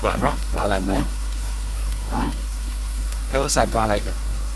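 Steady low mains-electrical hum picked up on the recording, near 50 Hz with a ladder of steady overtones above it. A man's voice speaks a few short phrases over it.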